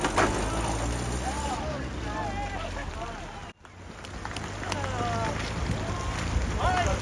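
Off-road vehicle engine running with a low, steady rumble, while people call out in the background. The sound drops out abruptly for a moment about halfway through, then the engine and voices return.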